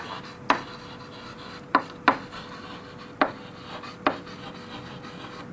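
Chalk writing on a chalkboard: six short, sharp chalk taps and strokes spread unevenly over about five seconds as words are written, over a faint steady hum.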